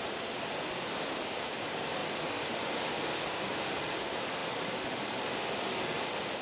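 Mountain stream rushing over a rocky cascade and waterfall: a steady hiss of falling water.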